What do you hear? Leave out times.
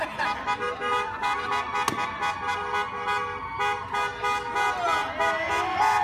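Several car horns honking at once in long, steady blasts and shorter toots as cars drive slowly past.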